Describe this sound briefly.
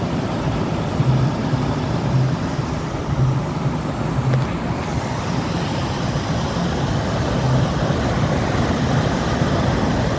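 Steady wind noise on the microphone over the wash of surf breaking on the beach.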